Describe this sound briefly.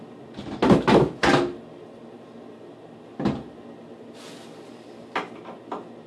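Knocks and clunks of things being handled at a bathroom sink and vanity: a couple of light knocks.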